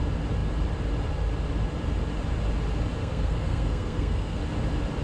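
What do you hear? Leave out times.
Steady flight-deck noise of a Boeing 737-800 on approach to land: an even rush of air with a low hum underneath and a few faint steady tones, unchanging throughout.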